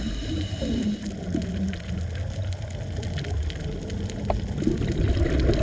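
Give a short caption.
Underwater ambience soundtrack: a low, continuous rumble of moving water with slow wavering glides in pitch.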